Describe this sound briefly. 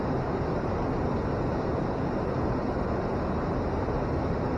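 River water pouring over a weir and churning in the pool below it: a steady, low roar of rushing water that holds one level, with no breaks or separate splashes.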